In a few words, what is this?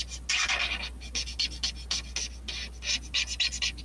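marker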